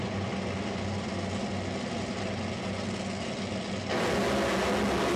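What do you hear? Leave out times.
Two Top Fuel dragsters' supercharged nitromethane V8s running steadily on the starting line.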